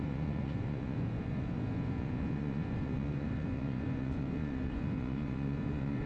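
Airbus A330 jet engines heard inside the passenger cabin: a steady drone and rush of air, with several steady tones over it.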